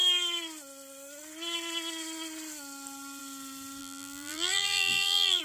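A two-wheeler electric horn sounding continuously while submerged in a tank of water, its tone wavering: three times it swells louder and a little higher in pitch, then sags back. The water over it is thrown up in a spray as it sounds.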